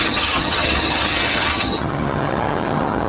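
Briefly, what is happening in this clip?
A forest fire roaring and crackling.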